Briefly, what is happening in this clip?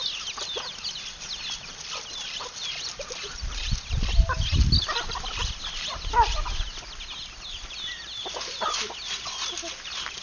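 A large flock of chickens clucking and cheeping continuously as they crowd in to feed on scattered grain.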